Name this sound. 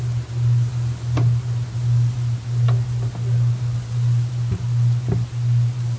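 hum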